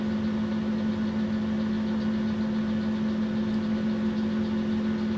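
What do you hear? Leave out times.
Boxford centre lathe running steadily at speed just after start-up, a loud, even hum with a strong low tone. The spindle is turning an aluminium workpiece that is being hand-polished with a cloth.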